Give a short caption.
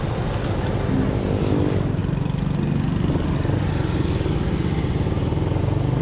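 Motorcycle engine running while riding in traffic, its pitch rising and falling with the throttle.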